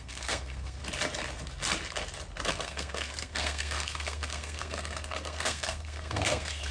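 Wrapping paper crinkling and crackling as a gift is torn open and unwrapped by hand, in quick irregular rustles.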